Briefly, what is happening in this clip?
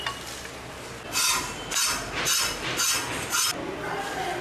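Pointed gourds (potol) being sliced by hand on a boti, a curved floor-mounted blade.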